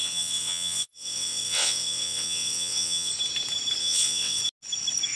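Night insect chorus of crickets: several steady high-pitched trills, one of them pulsing about five times a second near the end. A short sharp sound about two seconds in, and the sound cuts out briefly twice.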